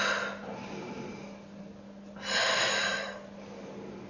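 A woman breathing audibly while holding a Pilates crunch: a breath trailing off at the start and one more breath, about a second long, about two and a half seconds in. A faint steady hum runs underneath.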